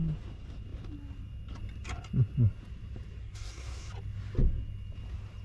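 A short hiss of an aerosol can of Cosmoline rust-preventive coating being sprayed onto the car's underbody steel, lasting about half a second just past the middle. Around it there is a low hummed note at the start, two brief low grunt-like sounds about two seconds in, and a single sharp knock just after the spray.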